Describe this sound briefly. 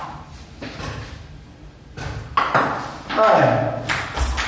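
Table tennis rallies: the ball clicks back and forth off the paddles and the wooden tabletop in several runs of quick hits, with short pauses between points.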